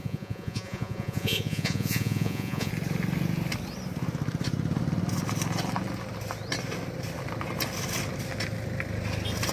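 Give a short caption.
A vehicle engine running with a steady low rumble, under people talking, with scattered scrapes and knocks of shovels working gravel on the road.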